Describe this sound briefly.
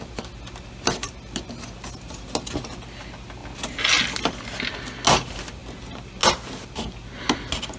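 Hands handling plastic model-kit parts: scattered small clicks and taps of plastic.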